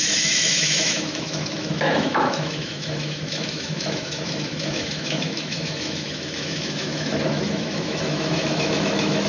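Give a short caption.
Home-built magnet crankshaft engine rig, driven by a small 24 V electric motor, running with a steady mechanical hum.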